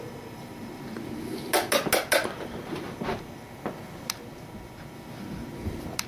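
Sharp light clicks over quiet room tone: a quick run of four about two seconds in, then single clicks twice later on.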